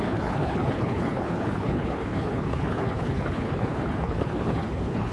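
Steady background rumble of a large airport terminal hall, with no distinct events standing out.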